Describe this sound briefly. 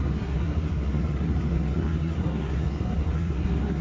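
Boat's engine and turning propeller heard from inside the underwater viewing room below the waterline: a steady low drone that starts a moment in.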